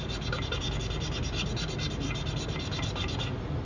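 Cotton-tipped applicator scrubbing a stainless steel surface wet with neutralizer: faint rubbing that stops shortly before the end. This is the neutralizing step, bringing the surface pH back up after the phosphoric-acid conditioner, ready for bonding a strain gauge.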